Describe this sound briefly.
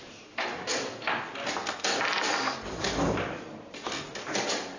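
Wooden chess pieces clacking down on the board and the buttons of a chess clock pressed in quick succession in a blitz game: many sharp clicks, with voices in the background.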